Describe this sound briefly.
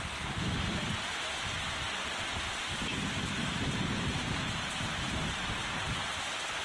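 Heavy monsoon rain falling steadily: a dense, even hiss, with a low rumble that comes and goes underneath.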